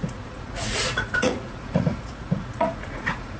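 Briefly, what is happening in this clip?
Metal ladle scooping curry out of an aluminium cooking pot.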